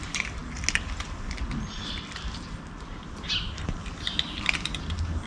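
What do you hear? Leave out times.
Cats crunching dry kibble, a steady run of irregular short crunches.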